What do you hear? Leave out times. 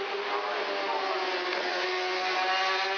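Several 1000cc superbike racing engines pass one after another, their overlapping notes rising and falling in pitch as the riders accelerate and change gear.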